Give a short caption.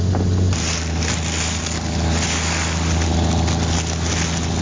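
A fishing boat's engine running steadily, with wind and water noise. The engine note and the noise level change abruptly several times.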